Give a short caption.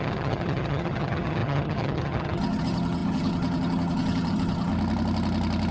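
A drag car rolls down the track with loud wind and road rush over its engine.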